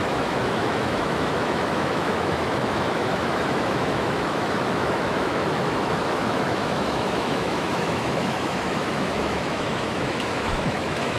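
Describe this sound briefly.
Mountain stream rushing over rocks in rapids, a steady wash of water.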